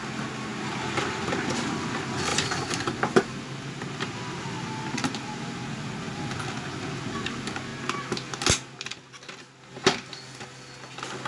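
Earphone packaging being handled: a cardboard box and a clear plastic tray rustling, with scattered clicks and taps and two sharp clicks a little after the middle. A steady low hum runs underneath.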